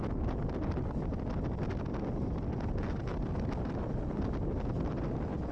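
Wind buffeting the microphone, held out at the open door of a moving Mumbai suburban electric train, over the train's running noise.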